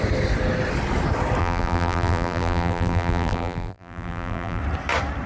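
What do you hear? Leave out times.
Road traffic noise with wind buffeting the microphone.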